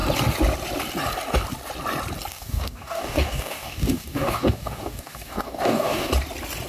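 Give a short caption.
Pond water splashing and sloshing around a swimming man, in irregular strokes.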